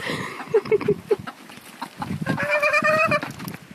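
Chickens clucking with a few short notes, then, about two and a half seconds in, one loud wavering animal call lasting under a second.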